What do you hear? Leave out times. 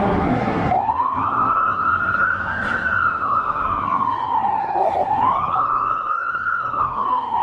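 Fire truck siren wailing over the apparatus' engine noise.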